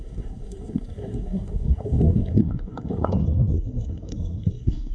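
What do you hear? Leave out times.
Underwater sound picked up through a camera housing: a muffled, uneven rumble of moving water, broken by a few sharp clicks or knocks.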